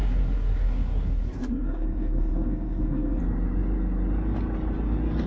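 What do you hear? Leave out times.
Expedition truck driving on a gravel mountain track, its engine running in a steady low drone.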